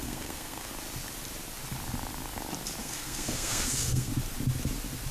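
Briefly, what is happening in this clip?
Tabby kitten purring while being stroked, a low pulsing rumble.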